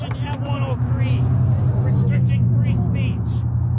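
A motor vehicle's low, steady engine hum, growing louder toward the middle and easing off near the end, with scattered voices over it.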